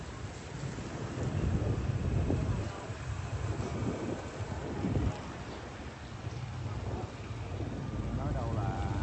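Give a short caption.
Wind buffeting the microphone of a rider on a moving motorbike.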